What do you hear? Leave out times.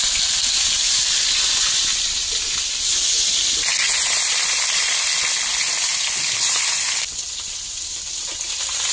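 Turmeric-rubbed snakehead fish frying in hot oil in an iron wok.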